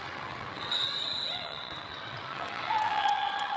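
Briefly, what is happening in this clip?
Indoor volleyball tournament din in a large echoing hall.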